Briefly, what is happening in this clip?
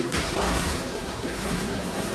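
Judo students landing on the mats during rolls and throws.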